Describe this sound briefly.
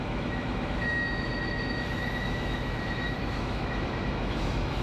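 Diesel-hauled passenger train rolling through the station, a steady rumble of wheels on rail with high-pitched wheel squeal coming and going.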